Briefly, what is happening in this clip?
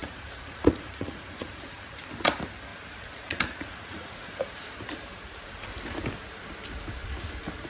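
Galaxy slime being kneaded, pressed flat and stretched by hand on a tabletop, giving irregular small clicks and pops, with a few soft low bumps of handling.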